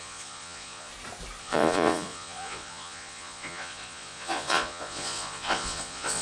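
Two loud clunks of a juice jug and glasses being set down on a kitchen countertop about two seconds in, followed by a few lighter knocks and clinks as the glasses are handled.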